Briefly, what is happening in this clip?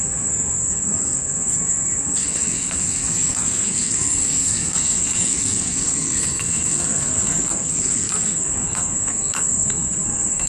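A steady high-pitched insect drone, with scattered light clicks of a small spoon against a miniature clay pot as cashews are stirred while frying in ghee.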